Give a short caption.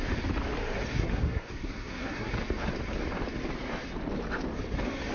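Mountain bike descending a rough trail at speed: a steady, loud clatter of chain, frame and tyres over rocks and roots.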